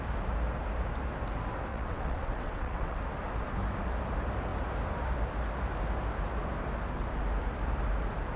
Innsbruck, Waltherpark am Inn Österreich - Frühling am Inn
waltherpark, vogelweide, fm vogel, bird lab mapping waltherpark realities experiment III, soundscapes, wiese, parkfeelin, tyrol, austria, walther, park, vogel, weide, fluss, vogel, wasser, inn, wind in blättern, flussgeräuschanpruggen, st.
Innsbruck, Austria, 12 March